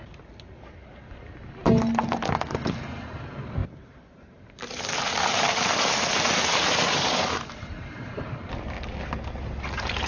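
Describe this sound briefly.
Car tyre rolling over and crushing things.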